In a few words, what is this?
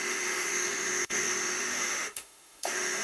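air pump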